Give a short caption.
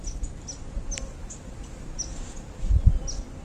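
Small birds chirping, many short high calls scattered throughout, over a low rumble that comes and goes.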